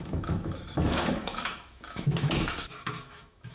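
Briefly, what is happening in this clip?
Plywood drawer and metal drawer slides being fitted and handled: scattered knocks, clicks and taps.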